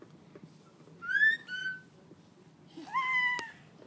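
A baby's high-pitched squeals: a rising two-part squeal about a second in, then a longer squeal near the end, with a sharp click during it.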